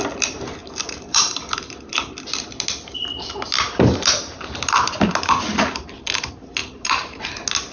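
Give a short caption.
Crab cluster shells being cracked and snapped apart by hand and the meat picked out and eaten: irregular sharp cracks and clicks throughout, with eating sounds in between.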